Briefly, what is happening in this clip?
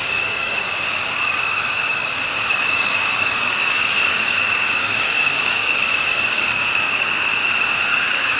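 F-15E Strike Eagle jet engines running at idle on the ground: a steady high-pitched whine made of two tones over a steady hiss.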